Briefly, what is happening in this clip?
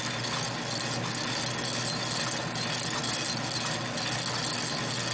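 Atlas 9-inch lathe running at low speed, its exposed change gear train meshing with a steady, rapid rattle over a low motor hum. It is a little noisy because the gears have no lubrication on them.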